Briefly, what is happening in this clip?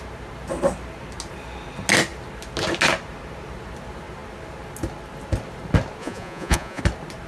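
Clear acrylic stamp block knocking against an ink pad and craft mat as a stamp is inked and handled: scattered sharp taps.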